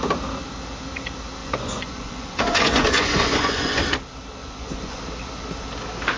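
HP 477 high-speed inkjet printer running a test print, feeding a sheet through with a steady mechanical hum. About two seconds in there is a louder stretch of rapid clicking and rattling that lasts under two seconds.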